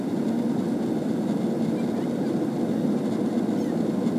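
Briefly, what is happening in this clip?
Airliner cabin noise in flight: jet engines and airflow heard from a window seat as a steady, even low rumble that does not change.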